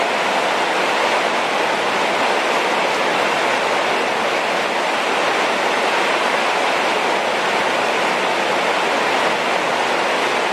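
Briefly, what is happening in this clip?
Heavy rain falling, a steady, even hiss that does not let up.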